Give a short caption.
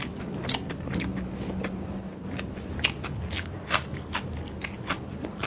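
A person chewing fried paneer samosa close to the microphone: wet mouth sounds broken by many irregular, sharp crunches of the crisp pastry.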